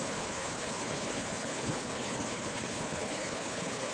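Whitewater river rapids rushing steadily over and around boulders, an even, unbroken rush of water.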